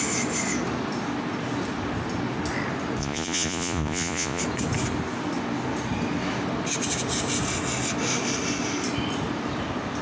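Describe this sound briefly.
A hand rubbing a wriggling puppy's fur on a concrete floor.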